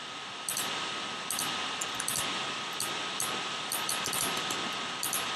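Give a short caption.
Computer mouse button clicking: a dozen or so irregular, sharp clicks, many in quick press-and-release pairs, over a steady hiss and a faint high steady tone.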